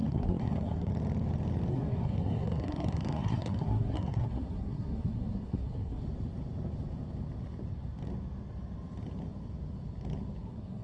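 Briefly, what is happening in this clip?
Motorcycle engines running at highway cruising speed, heard from the rider's seat with wind rushing over the helmet-mounted microphone.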